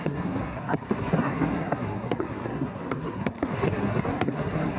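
Aerial fireworks shells bursting: about seven sharp bangs at irregular intervals of roughly half a second to a second and a half, over a continuous rumble and crackle from the display.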